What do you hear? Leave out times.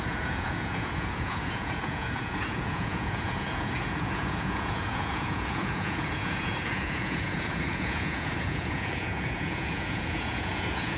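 Union Pacific manifest freight train's cars rolling past: a steady loud rumble and clatter of steel wheels on rail, with occasional sharp clicks.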